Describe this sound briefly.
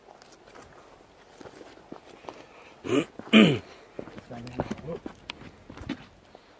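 Footsteps of people walking, a run of soft, irregular steps, with a few brief, faint voice-like sounds among them.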